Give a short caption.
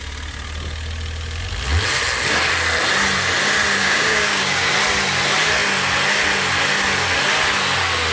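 BMW M20B20 2.0-litre straight-six, fully warm, with a freshly repaired cylinder head and new camshaft.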